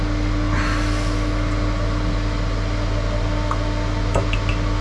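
A steady low mechanical hum, with a brief soft swish about a second in and two sharp clinks near the end, as a spoon is stirred in a cup of water.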